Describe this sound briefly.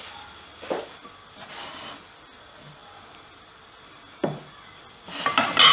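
Kitchen utensils knocking against a pan and a plate: a few light knocks.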